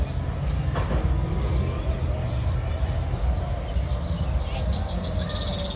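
Steady low rumble of wind on the microphone, with a small bird singing a quick run of high chirps in the last second or two.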